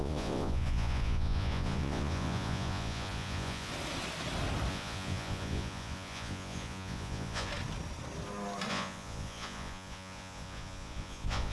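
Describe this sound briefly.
Low, steady rumble of a concrete mixer truck's engine running.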